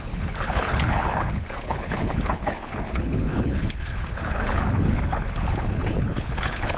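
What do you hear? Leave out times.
Mountain bike riding fast down a rough, loose trail: tyres crunching and skidding over dirt and stones, with the bike knocking and rattling over bumps and wind rushing over the microphone.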